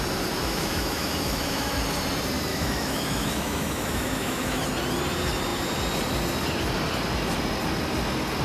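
Steady motor or engine noise with a thin high whine that rises and dips about midway.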